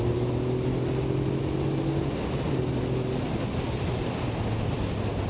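Heavy wind noise rushing over the microphone of a motorcycle at speed. The Yamaha XSR900's 850 cc inline three-cylinder engine runs steadily beneath it, fainter after about two seconds.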